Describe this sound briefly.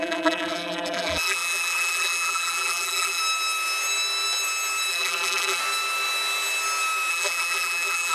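SCM planer-thicknesser running with its dust extractor, planing a board as it feeds through: a steady machine whine.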